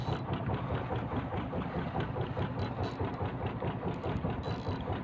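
A fishing boat's engine running steadily with a fast, even pulse.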